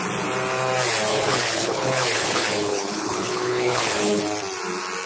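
Several small racing underbone motorcycles passing close by, their engines revving, with the engine notes overlapping and rising and falling in pitch again and again as the riders work the throttle.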